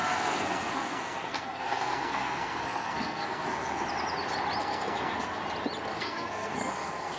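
A large eight-wheeled dump truck driving along a dirt track, its diesel engine running steadily under tyre and road noise.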